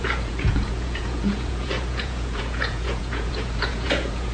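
Eating by hand: irregular small wet clicks of chewing, lip-smacking and finger-licking, with one dull low thump less than a second in.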